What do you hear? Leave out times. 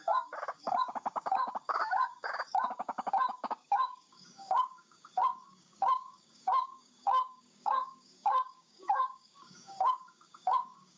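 Barred rail (tikling) calling.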